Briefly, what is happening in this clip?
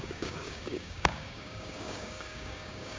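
Bodies and feet hitting a padded training mat during a double leg takedown.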